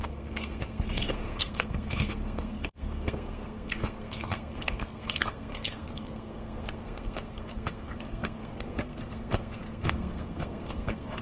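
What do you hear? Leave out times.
Close-miked chewing of a mouthful of stir-fried chowmein noodles, with many small wet clicks.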